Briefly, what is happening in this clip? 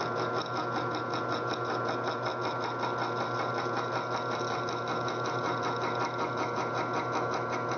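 Milling machine running steadily while its disc cutter cuts teeth into an aluminum worm-gear blank held in a dividing head, with a rapid, even ticking over a steady hum.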